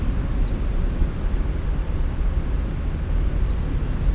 호도 small island, small birds, strong swell, heavy shipping
호도_small island, small birds, strong swell, heavy shipping...